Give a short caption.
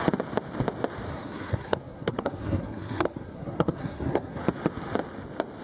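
Aerial fireworks display: shells bursting in quick, unbroken succession, dozens of sharp bangs with no pause.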